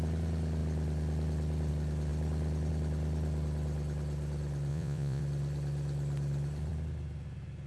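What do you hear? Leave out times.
BMW E90 M3's S65 V8 engine running at a raised, steady idle of about 1,000 rpm during its automatic cold-start warm-up program, with the catalytic converter being heated.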